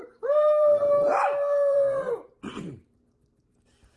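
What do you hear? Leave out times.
Chihuahua howling.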